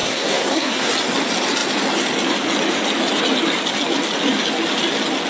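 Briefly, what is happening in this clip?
Corn snack extrusion line running: a loud, steady, dense mechanical noise from the extruder and its dough-sheet rollers, with no let-up.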